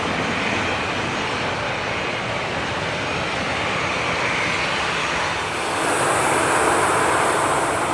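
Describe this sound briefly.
Jet airliner engines running in a steady noisy rush.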